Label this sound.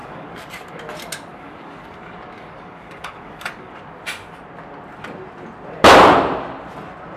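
rifle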